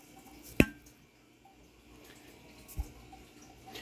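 Cooked stew beef chunks dropped into a pan of cheese dip: a sharp tap about a second in and a soft low thump near the end, otherwise quiet.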